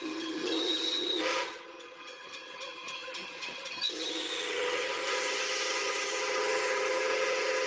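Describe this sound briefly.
Steam locomotive's chime whistle, Wilmington & Western 0-6-0 #58, sounding a series of blasts as it approaches a road crossing.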